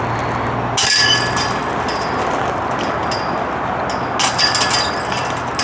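Discs hitting the metal chains of a disc golf basket twice, about three and a half seconds apart, each strike a loud metallic jangle that rings on for a moment.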